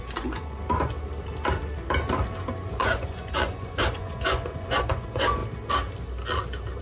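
Can opener cutting around the lid of a metal can, a grinding rasp broken by sharp clicks about twice a second.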